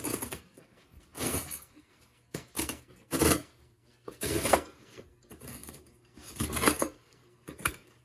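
Carpet and foam underlay being pulled up off the floor and folded back by hand: a run of short tearing and rustling noises, roughly one a second, the loudest near the middle.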